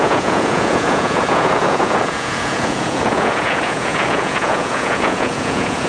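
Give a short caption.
Wind rushing and buffeting over the microphone at highway speed, with motorcycle engines running underneath, rising and falling in gusts.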